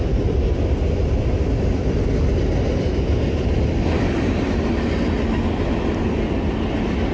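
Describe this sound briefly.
Freight train cars rolling steadily past a grade crossing: a continuous rumble of wheels on rail, heaviest at the bottom.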